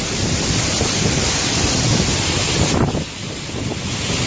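Hurricane-force wind buffeting the microphone, with driving rain, as a loud, steady rushing noise; it drops somewhat about three seconds in.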